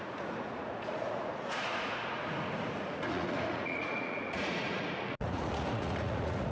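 Ice-rink game noise: a steady din with dull knocks, as of sticks and puck, and a brief steady high tone about halfway through. The sound cuts out for an instant a little before the end.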